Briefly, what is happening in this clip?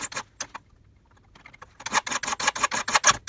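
A flat file being run along the tips of a crosscut saw's teeth to joint them level: bursts of metal-on-metal rasping strokes with pauses between.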